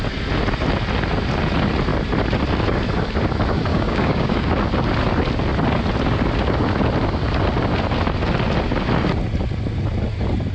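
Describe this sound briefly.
Motorcycle engine accelerating.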